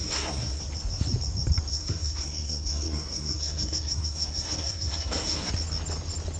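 An insect chirping in a steady, evenly pulsed high trill, with a few scattered footsteps on debris and a low rumble underneath.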